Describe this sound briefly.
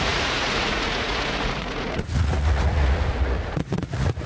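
Aerial firework shells bursting in rapid, continuous succession, a dense barrage of booms and bangs.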